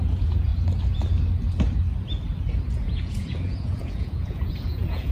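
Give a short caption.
Footsteps on a path strewn with dry fallen leaves: irregular crackling and scuffing as someone walks, over a steady low hum.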